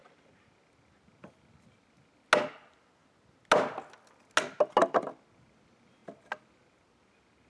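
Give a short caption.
Wooden baton knocking on the spine of a Dragonfly Arms Kephart knife, batoning the blade down through a willow stick to split it: a run of sharp knocks in irregular clusters.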